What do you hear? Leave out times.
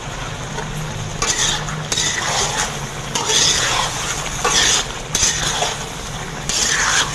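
Chicken karahi sizzling in ghee in a karahi, a steady hiss.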